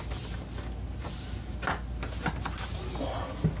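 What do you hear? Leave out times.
MacBook Pro A1150's aluminium case parts being pressed and snapped back into place by hand.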